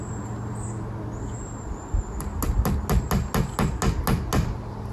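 Hammer tapping a nail into a wooden door frame to pin bug screen, about nine quick light taps at roughly four a second, starting about two seconds in.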